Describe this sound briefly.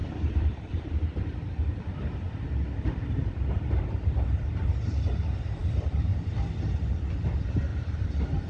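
Train passing over a level crossing: a steady low rumble of wheels on the rails, with scattered clicks and clatter throughout.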